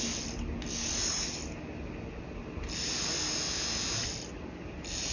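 Small battery motor of a handheld candy fan toy whirring faintly as it spins a plastic propeller. It stops for about a second and a half, then starts again, with a short break near the end.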